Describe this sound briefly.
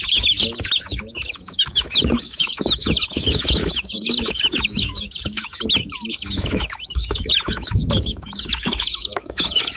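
A brood of domestic chicks peeping, many high chirps overlapping.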